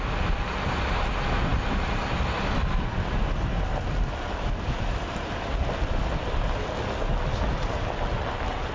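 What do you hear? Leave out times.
Tour bus engine and road noise as the bus drives along, a steady low rumble.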